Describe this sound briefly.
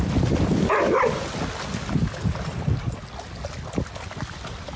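Dogs splashing and wading through a shallow pool.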